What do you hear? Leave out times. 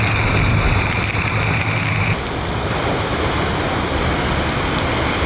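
Heavy rain pouring down while vehicles drive through flooded streets, their tyres throwing up splashing spray and waves of standing water; a steady, loud rushing hiss.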